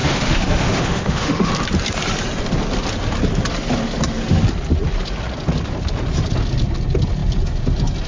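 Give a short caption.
Strong storm wind near a tornado buffeting the microphone, with rain pelting down and many sharp taps.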